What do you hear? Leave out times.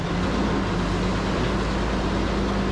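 Diesel engine of a loaded grain truck running while under way, its pitch dipping and climbing several times as it shifts and pulls. A faint high whistle rises and falls with the engine.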